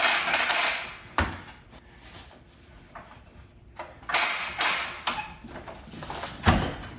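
A loud, fast rattling mechanical clicking that stops with a sharp knock about a second in, followed by a quieter stretch, a short scrape-like burst and a heavy thump near the end, as movers work a large refrigerator and its moving gear into place.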